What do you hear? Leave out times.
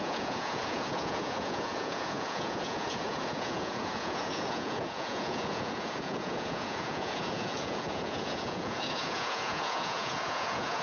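Diesel railcar heard from inside the passenger car as it pulls away and gathers speed: steady engine and wheel-on-rail running noise.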